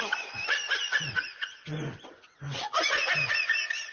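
A person snickering and laughing in quick, stuttering bursts, in two runs with a short lull in between.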